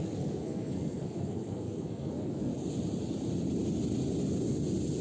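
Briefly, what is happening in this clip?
Storm surf on the sea: heavy waves breaking continuously.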